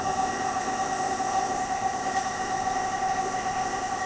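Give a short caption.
Electric pottery wheel's motor running with a steady hum of several fixed tones while the wheel spins.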